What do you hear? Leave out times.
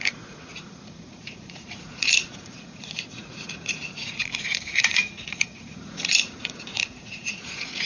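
Plastic clamp weapon of a Masters of the Universe Origins Clamp Champ action figure being squeezed and released by hand.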